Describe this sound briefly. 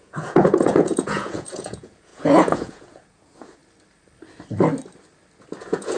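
Dog growling during play, in several short rough bursts with quiet gaps between them.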